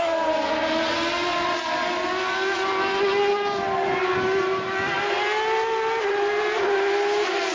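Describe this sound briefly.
Suzuki motorcycle engine of a Fiat 126 slalom special, revving hard. Its pitch climbs and drops again and again as the car is driven through a cone slalom, with short breaks at the gear changes.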